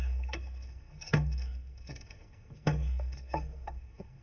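Three heavy thuds about a second and a half apart, each with a deep ringing body, and lighter knocks and clicks between them: a truck transmission being shoved and jolted as it is worked loose to drop out.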